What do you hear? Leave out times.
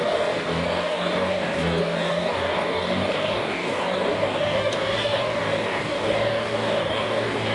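Nissan Patrol ute's 4.2-litre turbo-diesel straight-six running as the ute is driven, heard from inside the cab.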